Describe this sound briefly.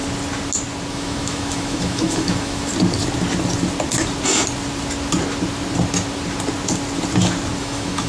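Scattered small clicks and taps of fingertips and fingernails on the metal body of a Kodak Retina IIIS camera as a leatherette patch is pressed and stretched into place on the top plate.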